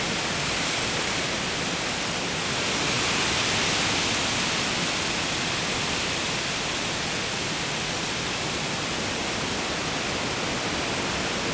Soundscapes > Nature
Leaves rustling
Recorded using a ZOOM H2essential recorder on a windy day.